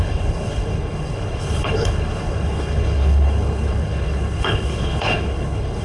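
A kitchen knife slices through fish cake and knocks on a wooden chopping block: four sharp taps, two close together about two seconds in and two more near the end, the last the loudest. A low, steady rumble runs underneath.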